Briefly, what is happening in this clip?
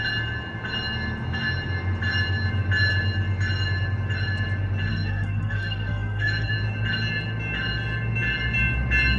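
SMART Nippon Sharyo diesel multiple unit departing.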